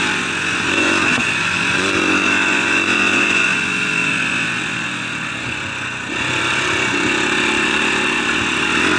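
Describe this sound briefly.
Dirt bike engine under way, its pitch rising and falling again and again as the throttle opens and closes, heard close up from a camera on the bike.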